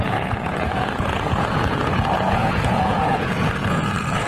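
Steady vehicle engine noise that cuts in suddenly and runs evenly without breaks.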